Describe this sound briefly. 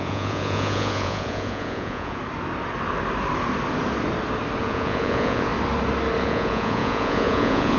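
City street traffic: cars and a motorcycle passing.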